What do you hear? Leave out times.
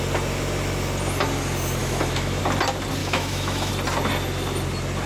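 John Deere 310A backhoe's engine running steadily while the bucket digs out a stump.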